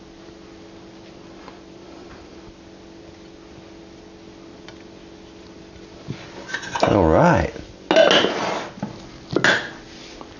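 A table knife scraping butter faintly onto bread over a steady low hum, then metal kitchen utensils clattering about six seconds in: a grating scrape followed by two sharp clanks about a second and a half apart.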